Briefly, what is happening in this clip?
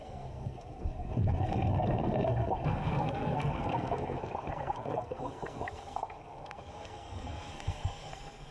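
Scuba divers' exhaled breath bubbling out of their regulators, heard muffled underwater through the camera housing.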